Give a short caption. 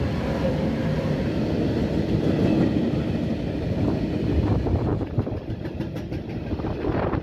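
Freight train of flat wagons passing at speed.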